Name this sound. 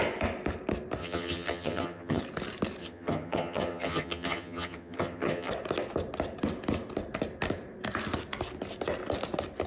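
spoon stirring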